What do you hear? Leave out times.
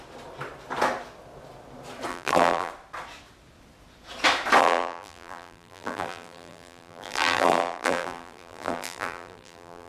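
Skateboards popping, landing and slapping down on a concrete floor as flat-ground tricks are tried.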